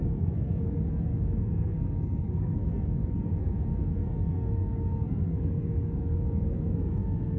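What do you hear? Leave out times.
Airbus A319 cabin noise from over the wing on approach: a steady rush of airflow under the hum of the CFM56 engines.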